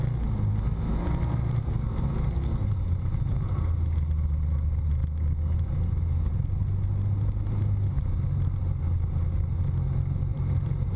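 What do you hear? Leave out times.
Can-Am Commander 1000 XT side-by-side's V-twin engine running under way on a trail, heard from inside the cab, its pitch rising and falling as the throttle is worked.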